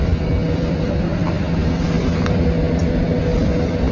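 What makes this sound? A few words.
vehicle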